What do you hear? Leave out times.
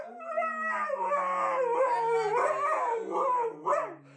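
Husky mix dog "talking".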